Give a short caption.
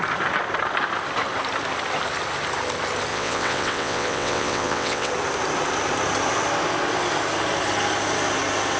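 A large Caterpillar excavator's diesel engine running steadily under working load.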